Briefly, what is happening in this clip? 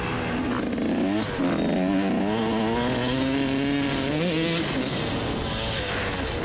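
Dirt bike engine ridden off-road, heard close up from the rider's helmet.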